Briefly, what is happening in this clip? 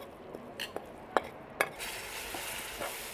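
Metal spoon stirring flour toasting in butter in a large metal pot for halva, with a handful of sharp clinks of the spoon against the metal.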